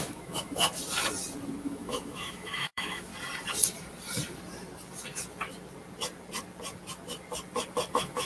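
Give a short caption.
Pencil scratching on drawing paper in short, faint sketching strokes.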